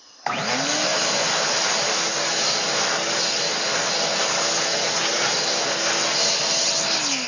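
Vacuum cleaner switched on just under half a second in, its motor quickly spinning up to a loud, steady whine and suction noise as the nozzle sucks lint off a fleece blanket. It is switched off near the end, the motor winding down in falling pitch.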